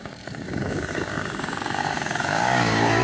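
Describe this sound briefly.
Yamaha PW80 two-stroke mini dirt bike engine running and revving, its pitch rising and falling with the throttle.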